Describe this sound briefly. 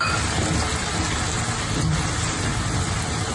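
Chicken liver masala sizzling in oil and a little added water in a nonstick frying pan, stirred with a silicone spatula.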